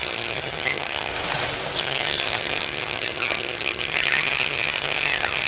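Outdoor bush ambience: a steady hiss with small birds chirping, the calls coming thickest in the last two seconds.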